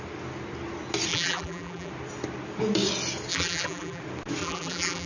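Metal spoon stirring powdered sugar into thick milk in a steel bowl: faint scraping with a few light clinks of spoon on bowl, the loudest about two and a half seconds in.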